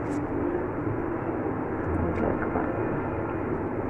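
Steady low background hum, with a few faint soft ticks.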